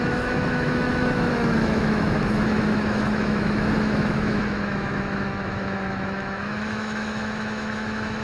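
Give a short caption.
Dynam Hawk Sky RC plane's electric motor and propeller running in flight, a steady whine over wind rush.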